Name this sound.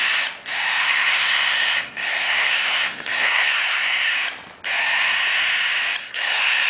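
cockatiel chick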